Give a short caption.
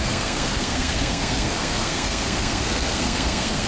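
Waterfall and the white-water stream below it rushing over boulders: a loud, steady noise of falling water.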